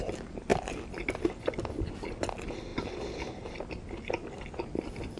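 Close-miked, quiet mouth sounds of a person biting into a soft bread sandwich and chewing it: many small wet clicks and smacks, the sharpest about half a second in.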